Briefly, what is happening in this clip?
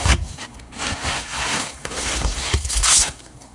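An asphalt shingle scraped and slid across the gritty roof surface as it is set onto the starter strip.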